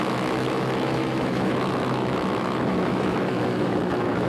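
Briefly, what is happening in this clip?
Motorcycle engine running steadily under way, with wind rushing over the microphone.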